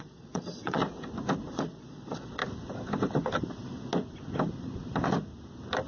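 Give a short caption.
Hand screwdriver working screws out of a flat-screen TV's plastic back panel: a string of irregular clicks and scrapes of metal on plastic.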